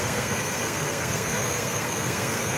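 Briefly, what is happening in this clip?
Small river waterfall: muddy water pouring over a low rock ledge into a pool, a steady rushing noise.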